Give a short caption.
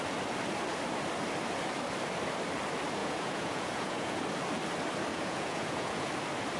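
Mountain stream running fast over boulders in shallow rapids: a steady, even rush of white water.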